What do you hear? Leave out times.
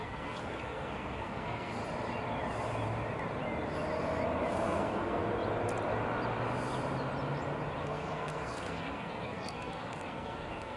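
Outdoor ambience.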